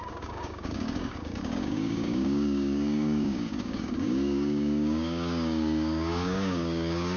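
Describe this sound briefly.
Dirt bike engine revving up and down as it is ridden over a rocky trail and up a hill, its pitch rising and falling many times.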